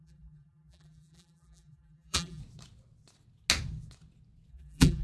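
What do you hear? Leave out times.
Baseball cards being flipped one at a time off the front of a hand-held stack: five short, sharp card slides, irregularly spaced, each fading quickly.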